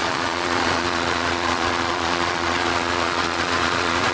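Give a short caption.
Honda HR-V's four-cylinder petrol engine idling steadily at an even pitch, heard close up in the open engine bay.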